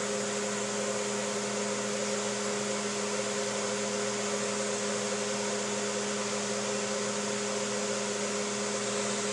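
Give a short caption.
A steady machine hum with a constant hiss, holding an even pitch throughout.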